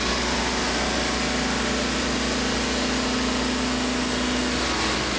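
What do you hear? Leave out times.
Green Climber LV600 tracked mower with a mulcher head grinding a tree stump: its Kohler engine runs hard under load while the spinning rotor chews into wood and soil.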